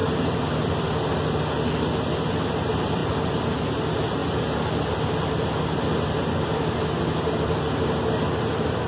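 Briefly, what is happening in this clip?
Heavy rain falling steadily onto the river, mixed with the steady drone of the boat's engine as it runs under way.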